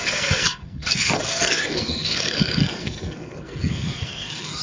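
Radio-controlled monster truck's motor and drivetrain whining, rising and falling in pitch as the throttle is worked, with a brief cut about a second in.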